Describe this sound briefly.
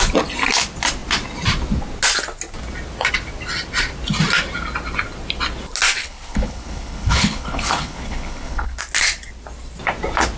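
Sharp, irregular cracks and snips as a cooked lobster's shell is cut with kitchen scissors and broken apart by gloved hands.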